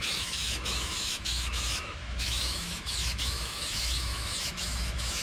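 Aerosol can of CoverAll high-gloss tire dressing spraying onto a tire: a steady hiss broken by brief pauses, with a longer pause a little past one and a half seconds in.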